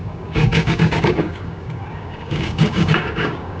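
Kitchen knife cutting strawberries on a wooden chopping board: a few short scraping cuts about half a second in, then another bunch near three seconds.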